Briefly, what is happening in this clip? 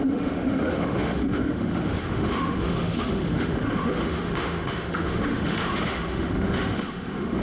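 SEPTA Kawasaki light-rail trolleys rolling on street track.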